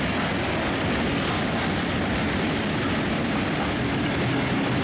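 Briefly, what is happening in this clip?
A freight train of loaded fuel tank wagons rolling steadily past behind a Bombardier TRAXX diesel-electric locomotive pulling away, with the wheels clattering over the rail joints.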